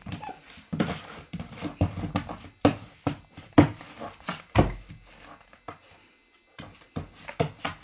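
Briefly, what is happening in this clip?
Border Collie puppy pawing and scratching at a plastic storage bin of dog food: irregular knocks and scrapes of claws and paws on the plastic.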